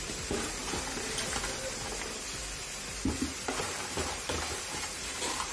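Shredded cabbage tipped by hand from a plastic tub into an aluminium pot: soft rustling, with a few light knocks and clicks about half a second in and again midway.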